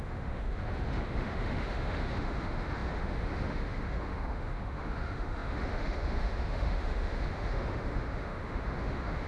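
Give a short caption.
Airflow rushing over the camera microphone of a paraglider in flight: loud, steady wind noise that swells and eases a little.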